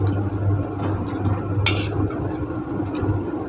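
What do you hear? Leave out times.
Metal spoon and fork scraping and clinking against a bowl of rice while eating, a few scattered sharp clicks.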